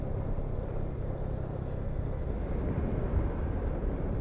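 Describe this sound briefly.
Steady rumble of a vehicle driving along a highway: engine and road noise in heavy traffic.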